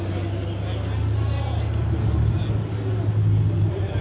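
Ford GT's V8 engine running at low revs in a steady, deep rumble as the car rolls slowly closer, growing gradually louder.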